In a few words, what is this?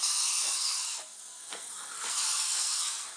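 steam locomotive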